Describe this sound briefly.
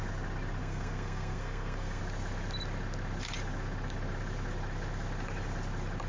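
Safari vehicle's engine idling steadily.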